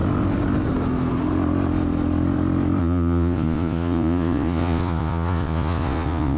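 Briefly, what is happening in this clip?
Yamaha Raptor 350 ATV's single-cylinder four-stroke engine running steadily.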